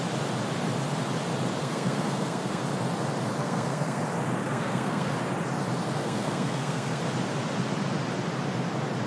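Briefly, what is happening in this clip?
Steady blend of brown noise and white noise: an even, unchanging rush, heaviest in the low range with a hiss over it.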